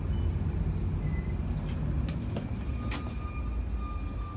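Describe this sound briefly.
Steady low rumble of a moving passenger train heard inside an AC sleeper coach, with a few sharp clicks and faint thin whines from the running gear.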